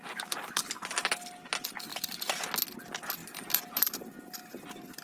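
Brushes scrubbing wet metal compressor parts: irregular scraping and splashing with sharp metallic clinks as the parts knock against each other and the floor.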